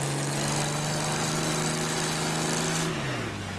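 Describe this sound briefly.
Farmall tractor engine running at full throttle under load as it drags a weight-transfer sled, a loud steady drone whose pitch slowly climbs.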